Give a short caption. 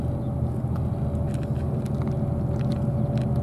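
Steady low mechanical hum holding several constant pitches, with faint scattered clicks of cats crunching dry kibble from plastic dishes.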